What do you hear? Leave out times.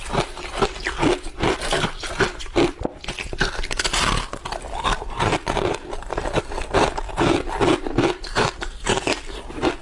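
Frozen flavoured ice, passion-fruit ice and crumbly purple ice, being broken apart and bitten and chewed close to a lapel microphone: dense crackling crunches one after another.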